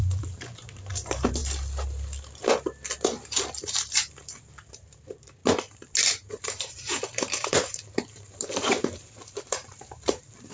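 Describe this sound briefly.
Brown packing tape being peeled and ripped off a parcel wrapped in black plastic, with the plastic crinkling.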